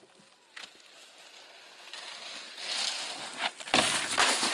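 Snowboard hissing across snow, building louder, then knocking onto and scraping along the hull of an overturned canoe about four seconds in.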